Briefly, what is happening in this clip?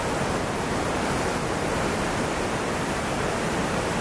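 Loud, steady rush of a waterfall and rapids: a heavy flow of white water pouring over rock ledges, an unbroken roar with no change in pitch.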